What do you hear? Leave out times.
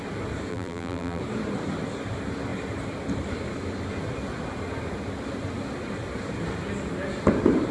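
Gym background with voices chattering.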